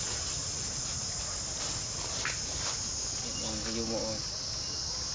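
Steady high-pitched chorus of insects droning without a break. A single sharp click comes a little under two and a half seconds in, and a brief low voice about three and a half seconds in.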